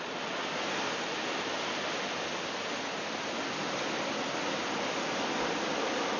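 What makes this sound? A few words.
wind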